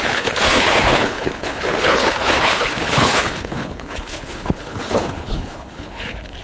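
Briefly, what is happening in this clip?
Packaging being handled as an underwater camera dome port is unboxed: a cardboard box opened and plastic wrapping rustling and crinkling, with many small sharp crackles.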